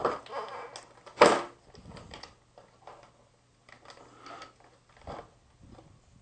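Vacuum-formed plastic packaging tray crinkling and knocking as a radio-control transmitter is pulled out of it and handled, in a string of short rustles with one loud crackle about one and a half seconds in. A faint low hum runs underneath.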